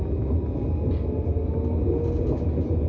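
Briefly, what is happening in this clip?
Tram running along its track: a steady low rumble of wheels and body.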